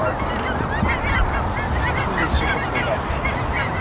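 A large flock of cackling geese calling overhead: a dense chorus of many short, high, overlapping yelps, over a steady low rumble.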